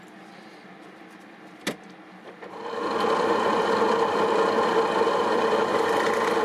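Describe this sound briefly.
Benchtop drill press running, its bit boring into wooden boards with a steady motor hum.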